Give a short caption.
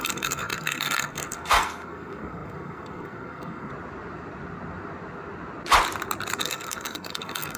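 Clear plastic packaging bag crinkling as it is handled, in two bursts with sharp snaps.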